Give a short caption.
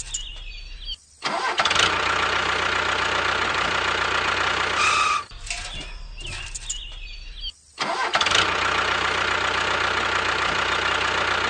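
Dubbed-in tractor engine sound, running steadily with short breaks where it cuts out and starts again.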